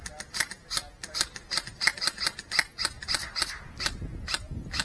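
Airsoft guns firing in a skirmish: a run of sharp, irregular clicks and snaps, several a second, thickest in the middle.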